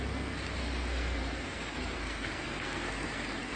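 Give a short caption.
Steady rain falling on a paved street and leafy plants, an even hiss of drops throughout.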